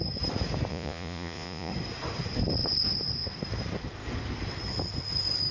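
Container wagons of a freight train rolling past, steel wheels squealing with a high, thin tone that swells and fades several times over a low rumble and clatter of wheels on the rails.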